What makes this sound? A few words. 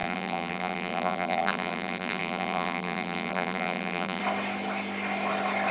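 washing machine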